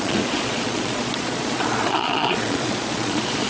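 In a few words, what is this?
dog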